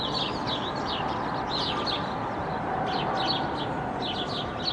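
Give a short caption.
Small birds chirping over and over in short, sharp notes, a few at a time in quick runs, over a steady rush of background noise.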